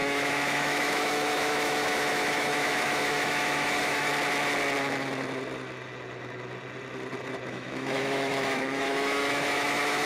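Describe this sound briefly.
Go-kart engine heard close up from an onboard camera, running at a steady high pitch at full throttle.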